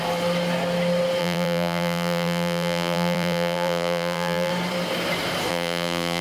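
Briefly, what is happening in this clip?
Large horizontal mill steam engine running steadily.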